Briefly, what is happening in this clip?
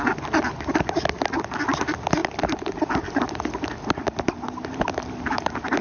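A big flock of mallard ducks crowding close, quacking and chattering over one another without a break.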